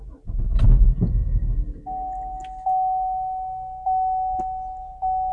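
Car's interior warning chime: a single-pitched ding repeating about every 1.2 s, each ding fading before the next. In the first two seconds, before the chime starts, there is a low rumble and a knock.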